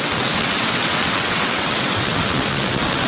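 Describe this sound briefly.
Muddy floodwater of a swollen river rushing and churning through a breach in its bank, a loud steady rush of water.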